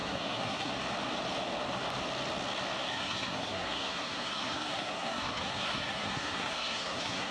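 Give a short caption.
Porter Airlines Bombardier Dash 8 Q400's twin Pratt & Whitney Canada PW150A turboprops running at taxi power as the airliner taxis and lines up on the runway. It is a steady, unbroken engine hum and whine with a propeller rush over it.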